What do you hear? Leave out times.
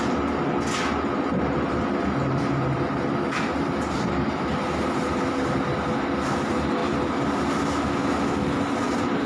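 Large-format inkjet flex-banner printer running while it prints, a steady mechanical hum from its carriage drive and fans.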